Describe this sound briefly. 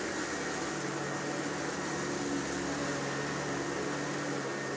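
Sanitaire SC899 wide-track commercial upright vacuum running steadily with a constant motor whine, being pushed back and forth as it sucks up shredded paper.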